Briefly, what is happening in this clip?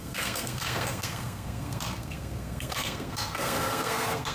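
Epson printer's mechanism starting a print job.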